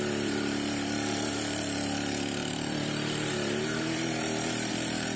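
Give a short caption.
Yamaha RX 135's two-stroke single-cylinder engine revving up and down repeatedly as the rear wheel spins on grass in a burnout.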